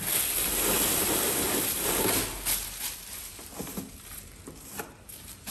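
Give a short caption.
Thin disposable plastic apron being pulled off a wall-dispenser roll.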